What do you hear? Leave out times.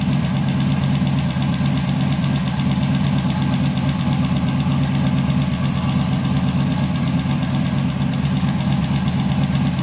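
320 cubic-inch Buick straight-eight engine idling steadily.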